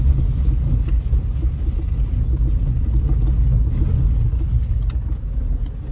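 Steady low rumble of a car's tyres and suspension over a rough gravel and stone riverbed track, heard inside the moving car's cabin, with a few sharp small clicks scattered through it.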